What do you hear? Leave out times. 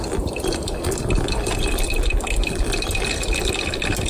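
Hot water poured in a thin stream from a small metal pot into a paper pour-over coffee filter, trickling and dripping, with a wood fire crackling.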